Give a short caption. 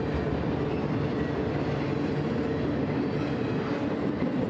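Intermodal freight train's cars, loaded with containers and trailers, rolling past: loud, steady steel-wheel-on-rail noise with occasional clacks of wheels over the rail.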